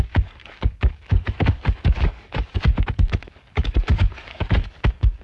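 A rapid, irregular series of sharp knocks and thuds, several a second.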